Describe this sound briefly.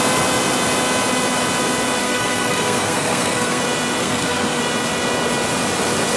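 FPV quadcopter's brushless motors and propellers whining over a steady rush of wind, heard from the camera on board.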